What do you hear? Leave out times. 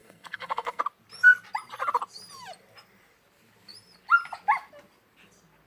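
Dog whimpering and yipping in three bursts of high calls that bend up and down in pitch, the first a quick rattling run, with quiet gaps between.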